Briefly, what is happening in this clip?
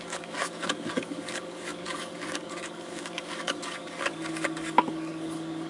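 Natural hair crackling and rustling as it is brushed with a bristle brush and pulled apart by fingers.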